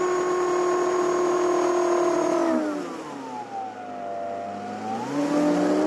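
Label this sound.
RC plane motor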